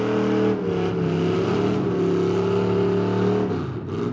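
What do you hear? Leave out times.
Demolition derby car engines revving hard and unevenly, with a few sharp knocks.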